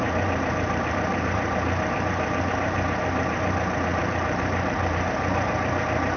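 Cat forklift's engine idling steadily, a low even hum.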